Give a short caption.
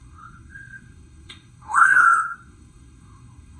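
Timneh African grey parrot whistling: a string of short, soft whistled notes.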